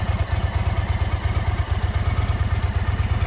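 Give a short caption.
2023 Indian Super Chief Limited's Thunderstroke 116 V-twin idling steadily, a loud even low beat of firing pulses through the exhaust.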